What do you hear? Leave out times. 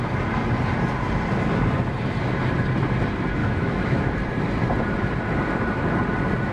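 Steady road and tyre noise with engine rumble heard from inside a car's cabin while driving at highway speed.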